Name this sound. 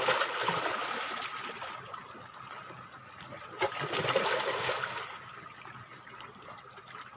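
sea waves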